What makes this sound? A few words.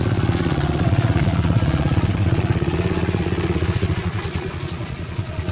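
engine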